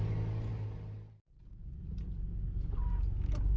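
Off-road 4x4's engine running steadily, heard from inside the cab. The sound fades out about a second in, then comes back as a lower rumble with scattered knocks and rattles as the vehicle crawls over a rough dirt track.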